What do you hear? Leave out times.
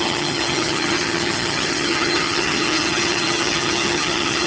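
Boeing 747-400's four turbofan engines running at low taxi power as the jumbo taxis in close by. The result is a steady jet rush with a constant low hum and a high whine.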